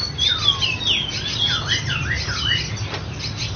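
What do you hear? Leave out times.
Several small caged songbirds chirping and whistling.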